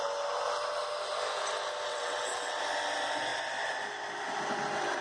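Small garden-type tractor engine running steadily under load while pulling a plough through the soil, with a steady whine.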